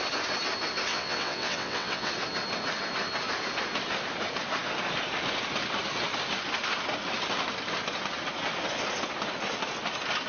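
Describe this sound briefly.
Rio Grande narrow gauge steam freight train rolling past close by, its wheels clicking rapidly over the rail joints.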